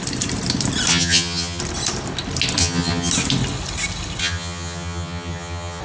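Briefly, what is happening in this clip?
Water running from a kitchen tap fitted with a Philips WP3828 faucet-mount water filter and splashing into the sink.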